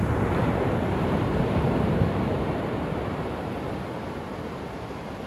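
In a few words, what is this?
ocean waves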